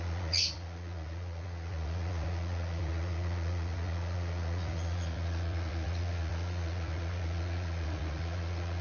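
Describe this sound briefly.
Caged lovebirds giving a few short, sharp chirps.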